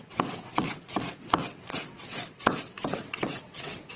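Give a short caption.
Two large kitchen knives chopping raw meat and onion on a wooden cutting board, mincing the filling by hand.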